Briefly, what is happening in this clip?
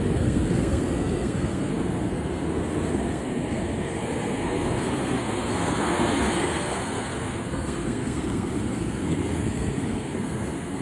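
Ocean surf breaking and washing up a sandy beach, swelling in a few slow surges, with wind rumbling on the microphone.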